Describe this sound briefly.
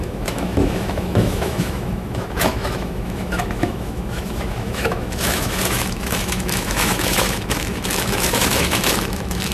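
A cardboard camera box and its packaging being handled: the lid lifted off and folded flaps opened, with rustling, crinkling and occasional light knocks.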